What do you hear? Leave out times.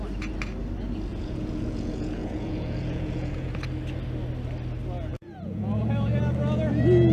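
Cars and pickup trucks driving past on a rural road, engine and tyre noise swelling and fading.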